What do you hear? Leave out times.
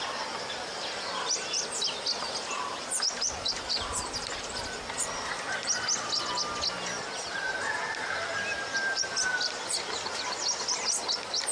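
Birds calling.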